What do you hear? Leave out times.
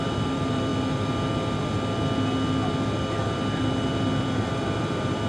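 Cabin noise of a Bombardier CRJ700 airliner climbing after takeoff: the steady rush of air and whine of its two rear-mounted GE CF34 turbofans.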